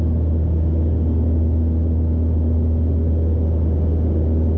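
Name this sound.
aircraft engine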